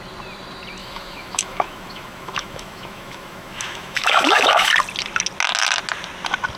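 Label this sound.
mussel flesh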